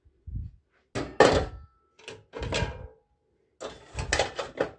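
Gotham Steel nonstick pans, lids and a wire fry basket knocking and clattering against each other as they are handled: a soft thump first, then several separate bursts of clatter.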